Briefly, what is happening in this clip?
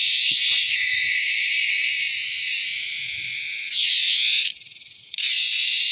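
A dog-day cicada, just caught and held close, buzzing loudly with a harsh, steady high buzz.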